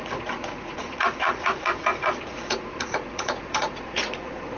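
A quick run of six sharp clicks about a fifth of a second apart, then a few lighter scattered ticks: small hard objects tapping as paint is mixed for the airbrush.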